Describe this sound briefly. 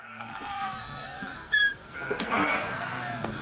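Young livestock bleating several short times.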